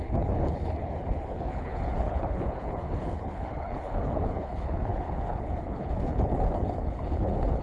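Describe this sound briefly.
Steady wind and road rumble picked up by a camera riding on a moving bicycle, with many small knocks and rattles from bumps in the path.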